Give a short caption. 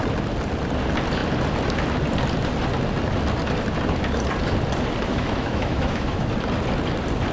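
Heavy rain beating on windows, heard from indoors: a steady wash of rain with scattered single drops ticking against the glass.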